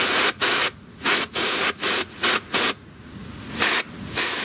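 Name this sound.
airbrush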